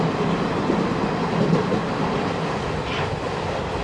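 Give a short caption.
Indian Railways express train's coaches running along the track, wheels clattering over the rails, heard from an open coach doorway.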